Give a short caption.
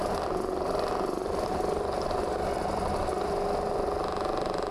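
Handheld percussion massage gun running steadily at one even pitch, its head pressed into the muscles of a person's upper back.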